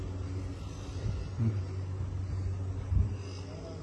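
A steady low mechanical hum, like a nearby engine or motor running, with a short dull thump about three seconds in.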